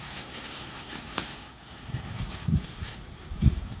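Gloved hands pulling back sweet potato vines and scraping through wood-chip mulch and soil: faint rustling and scraping, with one sharp click about one and a half seconds in and several low thumps in the second half.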